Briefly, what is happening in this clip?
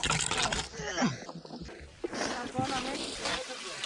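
Short bursts of voices talking and calling out, with splashing and scuffing in shallow muddy water between them.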